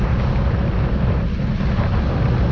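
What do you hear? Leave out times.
Sportfishing boat's engines running with a steady low rumble, with wind buffeting the microphone and water churning in the wake.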